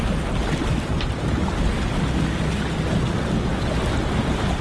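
Wind buffeting the microphone over water rushing past a moving boat and the low, steady rumble of its engine.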